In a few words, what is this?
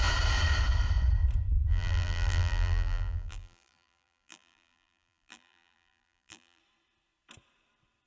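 breathing, clock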